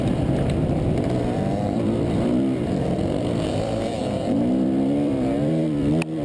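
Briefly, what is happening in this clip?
Motocross dirt bike engine heard from on board, revving up and dropping back again and again as the rider accelerates, shifts and backs off through the turns.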